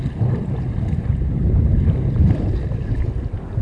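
Wind buffeting the microphone in a steady low rumble, with choppy water sloshing and lapping close around a person wading.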